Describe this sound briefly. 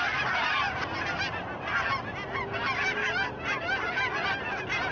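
Large flock of Canada geese honking as they circle and land, many calls overlapping in a continuous clamour.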